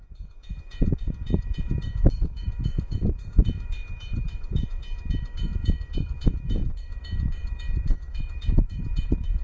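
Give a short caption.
A grade-crossing mechanical bell (Safetran) rings steadily while a distant approaching freight locomotive sounds two long blasts of its K5HL air horn.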